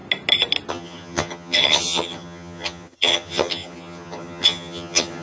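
Steel open-end spanner clinking on the top cap nut of a KTM Duke's front fork as it is set on and turned in short strokes to loosen the cap. Clusters of sharp metallic clicks with a ringing note come about every one and a half seconds, and single louder clinks follow in the second half.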